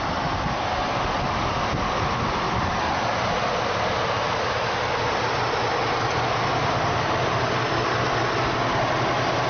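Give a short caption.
2011 Ford F-150's 5.0-litre V8 idling steadily, heard close up from the open engine bay.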